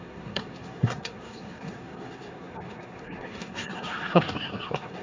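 Mostly near silence, with a few faint clicks early on, then a run of short, faint squeaks and clicks in the last second and a half.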